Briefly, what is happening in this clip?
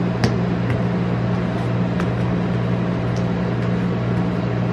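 Steady low hum of a rolled-ice-cream machine's refrigerated steel pan, with scattered light clicks and scrapes as metal spatulas spread and smooth ice cream on the cold plate.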